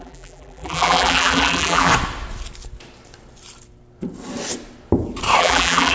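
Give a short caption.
Hand plane shaving wood as it cuts a rabbet along the edge of a board.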